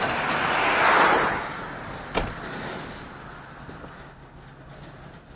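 Road vehicle noise: a rush that swells to a peak just before one and a half seconds in and then falls away, as when a vehicle passes close by. A single sharp knock follows, then a quieter steady low hum.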